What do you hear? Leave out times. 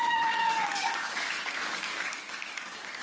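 Audience applause dying away.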